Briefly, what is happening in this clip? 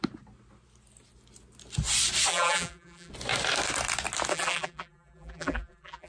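Clear plastic packaging bag being handled and torn open, crinkling and rustling in repeated bursts, with a few light clicks of the small metal swivel snap hooks between them.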